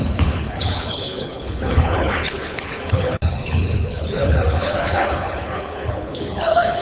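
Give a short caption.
Game sounds of live basketball play in a large gym: a ball bouncing on the hardwood floor, repeated short high-pitched squeaks of sneakers on the court, and players' voices calling out.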